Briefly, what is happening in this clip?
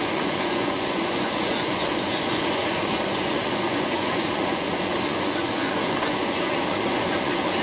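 Cabin noise of a Boeing 737-800 climbing after takeoff: its CFM56 jet engines running with rushing air, a loud, steady noise that does not change.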